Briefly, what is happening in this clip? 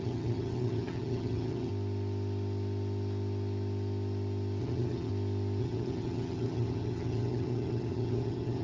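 Steady electrical hum: a low tone with a stack of higher fixed tones above it, unchanging throughout, with a few faint clicks.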